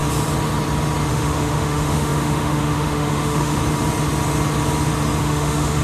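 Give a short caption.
Concrete mixer truck in a drive-through truck wash: a steady, unchanging engine drone with a constant hum over a hiss of spraying water.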